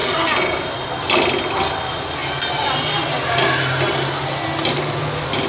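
Oiled paratha sizzling on a hot tawa while a metal spatula flips it and presses it down, with scraping and one sharp clink of the spatula on the griddle about a second in.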